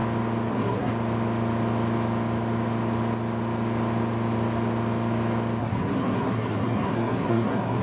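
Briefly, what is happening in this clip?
The engine powering a belt-driven circular sawmill runs at a steady speed, with the large saw blade spinning free and not cutting: an even mechanical hum that holds the same pitch throughout.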